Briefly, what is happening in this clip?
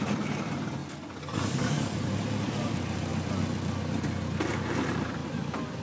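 Brasier Brooklands record car's engine running.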